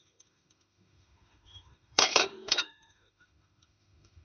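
Stainless steel bowls clinking against each other and the steel plate: two sharp, ringing metal clinks about half a second apart, a little past the middle.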